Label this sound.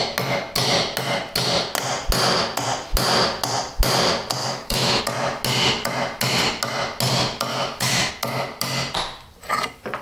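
hammer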